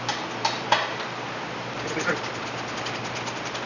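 Hand ratchet wrench clicking rapidly, about ten clicks a second, from about halfway in, as a bolt is run in on the motorcycle. Before that, a few separate metal clinks of the tool on the bolt.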